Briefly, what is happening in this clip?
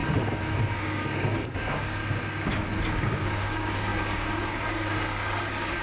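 Garbage lorry's engine running steadily: a constant low hum with a steady higher whine over it, and a few sharp knocks or rattles along the way.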